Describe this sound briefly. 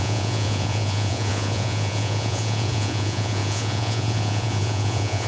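Rail track-laying machine running with a steady, unbroken low drone.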